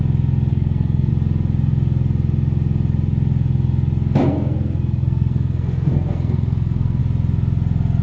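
Kingtech A33HR coconut grating machine running steadily, its stainless-steel grater drum spinning and shredding coconut, with a low, even drone. About halfway through there is a sharp knock, and a lighter one a moment later.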